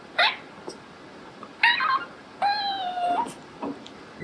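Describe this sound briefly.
Young kitten mewing repeatedly at an older cat in a high voice, complaining at it: three short mews.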